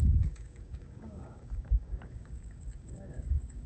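Low muffled thumps and one sharp knock about two seconds in, with faint voices in the background.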